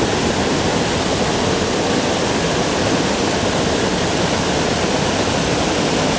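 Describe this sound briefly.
Small waterfalls spilling over rock ledges into a creek pool: a steady, loud rush of falling water.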